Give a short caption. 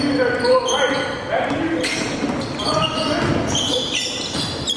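Basketball game on a hardwood court: a ball bouncing as it is dribbled, short high squeaks of sneakers, and players' voices echoing in a large gym.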